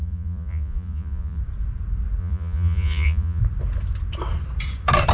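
Steady low rumble of the semi-truck's engine, with a few short clatters over it, the loudest a burst about five seconds in.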